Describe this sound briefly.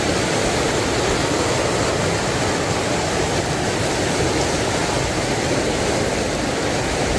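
Fast, muddy river rushing through rapids.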